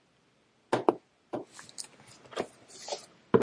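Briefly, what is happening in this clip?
Light knocks, taps and clicks of a pen and other things being handled on a desk.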